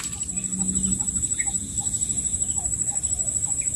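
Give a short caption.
Outdoor ambience of a grassy ditch bank.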